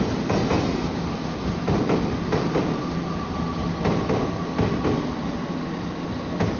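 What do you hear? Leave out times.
Odakyu electric trains at a station platform: a steady low hum with a string of irregular clacks, like wheels going over rail joints and points.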